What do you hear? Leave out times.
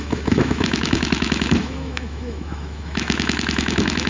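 Paintball markers firing in rapid strings of shots.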